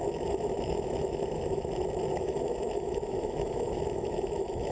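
Steady, muffled wind rush and road rumble on a handlebar-mounted camera as a road bike rolls along at speed.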